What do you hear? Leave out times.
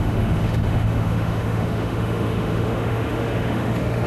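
Piper Malibu Mirage's single turbocharged six-cylinder piston engine and propeller running at a low, steady drone as the plane taxis.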